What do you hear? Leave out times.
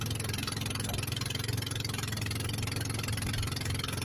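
A boat's engine running steadily underway, a constant low drone, with the hiss of water rushing past the hull.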